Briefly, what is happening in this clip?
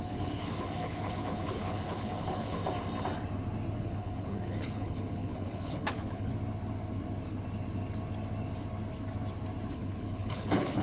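An engine running steadily with a low hum, under a few sharp clicks and knocks.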